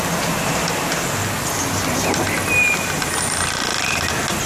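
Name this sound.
creak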